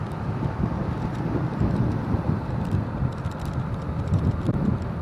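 Wind buffeting the microphone of a camera on a moving motorcycle, an uneven low rumble over steady road and traffic noise.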